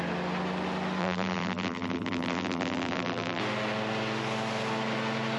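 Alligator airboat's engine and air propeller running under power. Its pitch rises about a second in and then holds steady.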